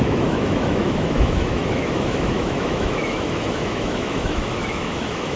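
Ocean surf breaking and washing up a sandy beach, a steady rush.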